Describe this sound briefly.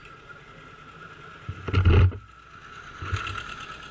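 Motorcycle engine running and road noise heard from a camera mounted on the bike while riding and slowing to a stop.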